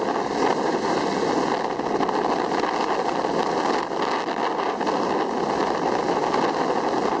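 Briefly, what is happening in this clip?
Steady rushing noise of a fast downhill run on snow: the surface hissing and scraping underfoot, with wind buffeting the microphone.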